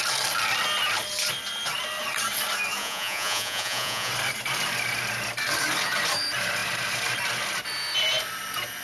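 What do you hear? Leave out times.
Ultimaker 3D printer at work: its stepper motors whine in short steady tones that keep jumping from one pitch to another as the print head moves, with quick clicks between moves.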